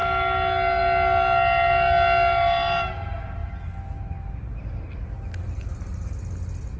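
Train horn sounding one long chord of several steady tones that cuts off about two and a half seconds in, followed by a low steady rumble.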